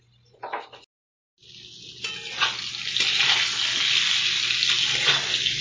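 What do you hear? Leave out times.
Potato and pointed gourd wedges sizzling as they fry in oil in a pan on a gas stove.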